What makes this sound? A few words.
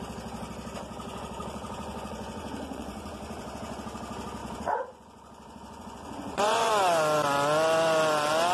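chainsaw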